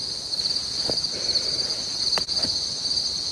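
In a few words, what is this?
cricket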